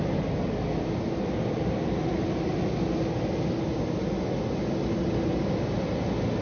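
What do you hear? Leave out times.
Johnston mechanical street sweeper running: a loud, steady mechanical din with a constant hum and a high hiss.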